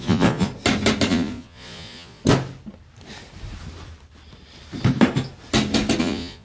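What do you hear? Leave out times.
Chiropractic drop table at work under lower-back and hip adjustments: bursts of mechanical clicks as the drop section is set, and sharp single clunks as it gives way under the thrust.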